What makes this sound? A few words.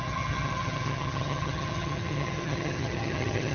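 freight train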